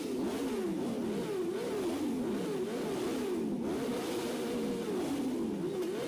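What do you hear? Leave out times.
Four stationary superbikes, a Yamaha R1, Honda CBR1000RR-R Fireblade and BMW S1000RR among them, all inline-fours, revved at the same time: many engines rising and falling over each other.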